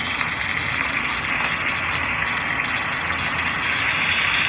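Tuna sausages sizzling in a hot frying pan: a steady hiss.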